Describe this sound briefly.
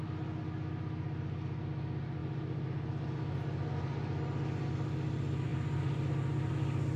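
Diesel locomotive hauling a passenger train as it approaches: a steady engine drone that grows steadily louder as the train comes nearer.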